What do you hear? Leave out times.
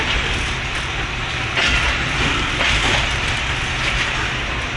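A train running, heard from on board: a steady low rumble with irregular clacks of the wheels over rail joints.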